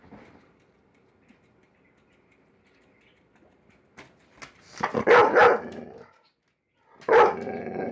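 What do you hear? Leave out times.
A dog barking.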